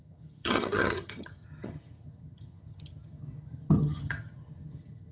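A steel spoon scraping and scooping thick cooked fruit pulp from a clay pot into a steel mixer jar. There are scrapes about a second in and a sharp knock of metal just before four seconds in, the loudest sound, then a lighter knock.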